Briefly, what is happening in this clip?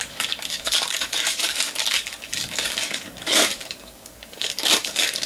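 Foil wrappers of Bowman baseball card packs crinkling and tearing open by hand, in repeated bouts broken by short pauses.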